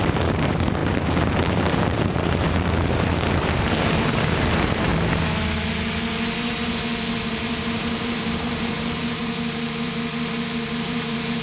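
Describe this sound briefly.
Hexacopter's electric motors and propellers running in flight, heard from a camera mounted on the craft, with wind rushing over the microphone.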